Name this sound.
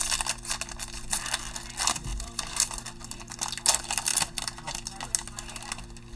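foil wrapper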